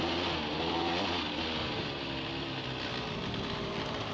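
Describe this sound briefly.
Enduro dirt bike engine running on a trail ride.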